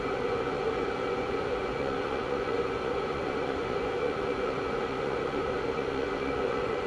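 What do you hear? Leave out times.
Compressed-air aeroponic misting system running continuously: a steady hiss with a constant hum of several even tones, without change or pause.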